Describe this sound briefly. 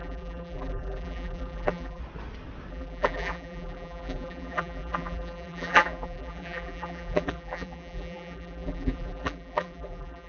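A knife hand-carving a wooden spoon: irregular short cuts and clicks of the blade in the wood, with a few louder strokes.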